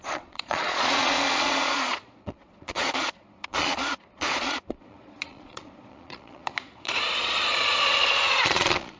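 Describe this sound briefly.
Ryobi cordless drill and impact driver running in bursts while drilling and bolting through a stack of MDF layers.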